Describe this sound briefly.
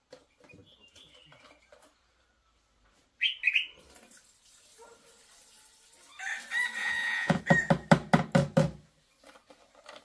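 A rooster crowing and chickens clucking, with a few short knocks in between.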